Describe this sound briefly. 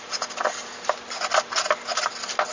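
Cloth rubbing a light coat of hardwax oil onto bare hardwood by hand: a faint, irregular rubbing and scratching.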